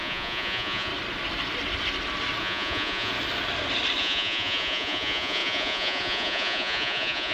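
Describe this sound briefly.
Diesel-electric locomotives hauling an unpowered HCMT electric train set approach and pass.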